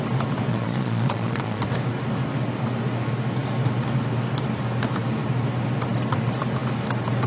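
Typing on a computer keyboard: faint keystrokes at an uneven pace, over a steady low hum.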